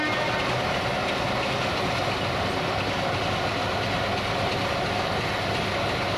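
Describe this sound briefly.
Horn of a CFR 060-DA1 (LDE2100) diesel locomotive.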